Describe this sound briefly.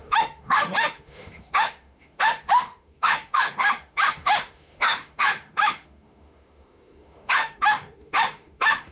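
Black puppy barking in short, high, sharp yaps, in quick runs of several barks.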